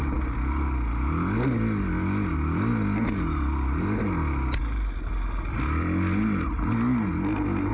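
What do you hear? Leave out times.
Enduro dirt bike engine heard from on the bike, revving up and falling back over and over as the rider works the throttle through the corners of a tight trail. A few sharp knocks are heard over it.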